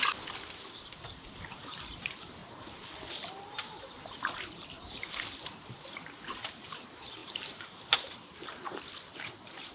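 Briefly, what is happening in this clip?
Hot oil crackling around a cheburek deep-frying in a cast-iron cauldron.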